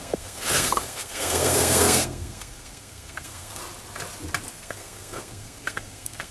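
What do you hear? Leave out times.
Gloved hands handling a model kit's foam packaging: a few light clicks and taps.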